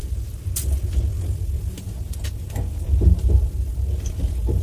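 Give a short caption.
A passenger train pulling out: low rumble with scattered, irregular clanks and knocks from the wheels and couplings.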